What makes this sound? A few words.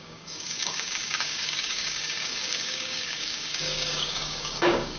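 sizzling pan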